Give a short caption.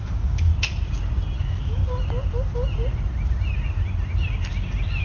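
Wind rumbling on the microphone.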